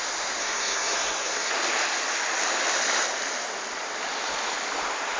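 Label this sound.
waves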